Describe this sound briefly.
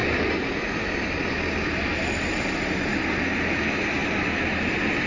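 Dassault Rafale fighter's jet engines running on the ground.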